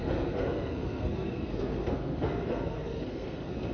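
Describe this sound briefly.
New York City Subway train of R142 cars running along the platform of an underground station.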